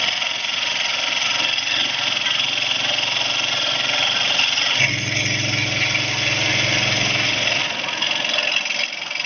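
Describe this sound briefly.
Stone CNC router spindle running and machining a stone slab.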